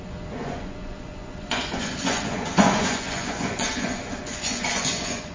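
Kitchen utensils and cutlery clattering and clinking in a utensil holder as someone rummages through it for a pair of scissors. The irregular rattling and knocks start about two seconds in.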